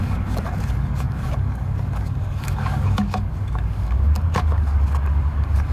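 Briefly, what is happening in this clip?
Hands working a rubber grommet and fuel lines into a plastic gas tank: scattered small clicks, taps and rubbing of rubber and plastic, over a steady low background rumble.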